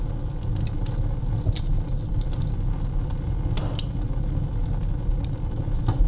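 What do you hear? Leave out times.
Wood fire burning on a grill.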